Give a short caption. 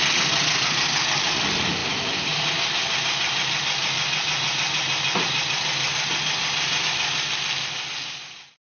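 A car engine idling steadily, with a low hum and a strong hiss over it.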